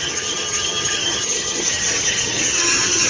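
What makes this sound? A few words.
electric screwdriver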